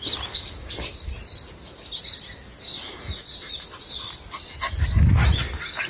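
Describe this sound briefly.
Small birds chirping with many short, high calls, over footsteps crunching on a dirt and gravel track.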